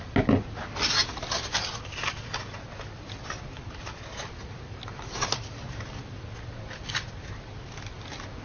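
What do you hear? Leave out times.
Paper rustling and crinkling as folded paper star pieces are handled, glued and pressed together.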